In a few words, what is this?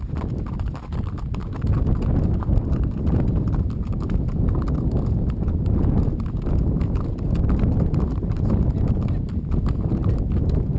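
horse hooves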